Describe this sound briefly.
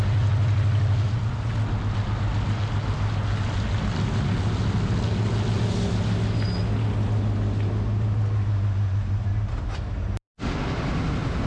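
Pickup truck driving on pavement.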